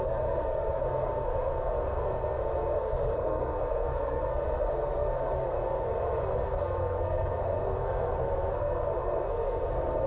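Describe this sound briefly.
Steady hiss and hum with one constant whining tone, unchanging, carried on the audio channel of an analog FPV video link from an electric RC plane in flight.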